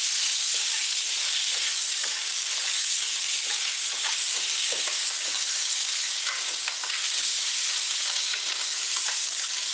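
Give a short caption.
Winter bamboo shoots and cured pork sizzling as they are stir-fried in a wok, with the spatula clicking and scraping against the metal.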